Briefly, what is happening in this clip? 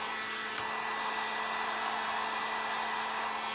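Harbor Freight heat gun running, its fan blowing hot air with a steady hum.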